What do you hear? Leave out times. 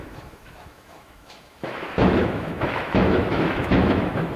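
Heavy shelling.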